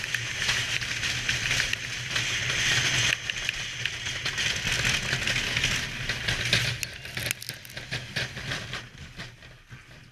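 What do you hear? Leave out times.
Bobsled's steel runners running at speed down the ice track: a loud hissing scrape over a low rumble.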